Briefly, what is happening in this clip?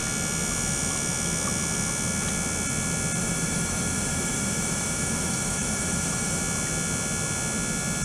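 Ultrasonic apparatus running on a water-filled glass flask: a steady electrical hum with several high, steady whining tones and hiss.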